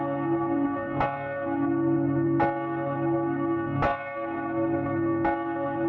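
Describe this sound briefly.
Church bells pealing.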